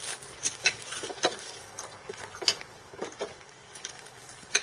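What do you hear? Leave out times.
Ratchet of a wooden-slatted basket wine press clicking as its long lever is worked back and forth to squeeze fermented grape must.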